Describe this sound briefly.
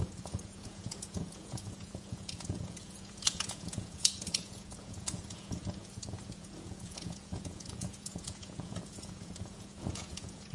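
Fireplace crackling: irregular pops and snaps over a low, steady rumble.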